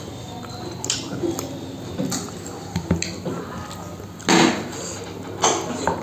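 Close-up eating sounds of a person chewing spicy pork: small wet mouth clicks and smacks, with fingers picking at meat on the plate. A louder sharp smack comes about four and a half seconds in.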